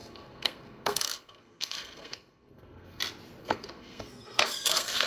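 Plastic LEGO bricks and Technic parts clicking and clattering on a tabletop as they are handled and pressed together: a string of sharp separate clicks, with a busier cluster of rattling near the end.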